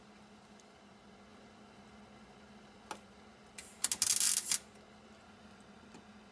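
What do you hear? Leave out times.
Wire-feed (MIG) welder tack-welding a new steel floor pan into place.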